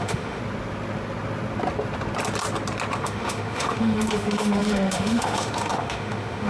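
Makeup brush handles clicking and clattering against each other as they are picked out of a container: irregular sharp taps, busiest in the middle.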